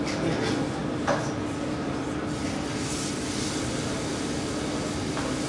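Steady background noise of a large indoor hall with a faint constant low hum, and a single light knock about a second in.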